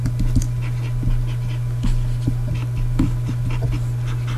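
Stylus of a Wacom pen tablet scratching and tapping in short, irregular strokes as a brush is worked in quick circles, over a steady low electrical hum.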